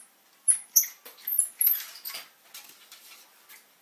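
Wooden parts of a shamisen squeaking and clicking as they are fitted together: a run of short, high squeaks with sharp knocks, thickest in the first couple of seconds, then a few lighter clicks.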